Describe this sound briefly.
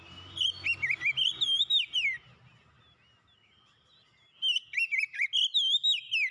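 Oriental magpie-robin singing in loud phrases of rapid whistled notes and slurred glides, about seven phrases with softer twittering between them.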